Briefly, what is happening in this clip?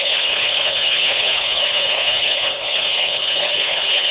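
Spirit box scanning through radio static: a steady, loud hiss.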